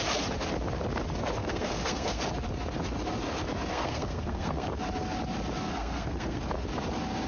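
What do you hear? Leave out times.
Running noise inside a moving Bombardier EMU electric commuter train: a steady low rumble of wheels on track and wind.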